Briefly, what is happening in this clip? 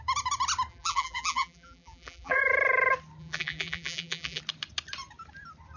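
Havanese puppies yipping and squeaking in short bursts as they play-fight.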